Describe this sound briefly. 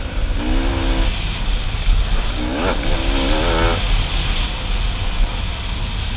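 Enduro dirt bike engine running as it is ridden, the engine note rising and falling with the throttle several times.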